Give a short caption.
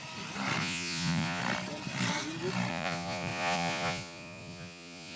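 Henseleit TDR radio-controlled 3D helicopter in flight: a steady motor and rotor whine, with the rotor blades' whoosh swelling and fading as it manoeuvres.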